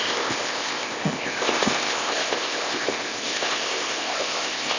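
Small waves lapping and trickling at a pebbly beach's edge, a steady gentle wash of water.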